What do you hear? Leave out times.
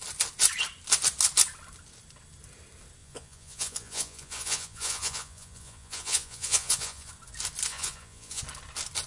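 Plastic 7x7 speed cube being turned fast by hand: quick runs of clicking, clacking layer turns with short pauses between them.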